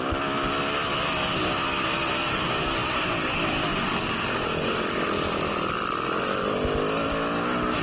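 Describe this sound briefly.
Dirt bike engine running under way on a motocross track, its pitch repeatedly rising and falling as the throttle opens and closes.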